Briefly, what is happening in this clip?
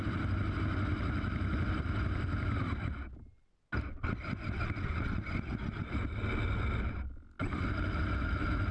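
Engine of a small snow-plowing vehicle running steadily as it pushes its plow blade through snow, breaking off briefly a few times.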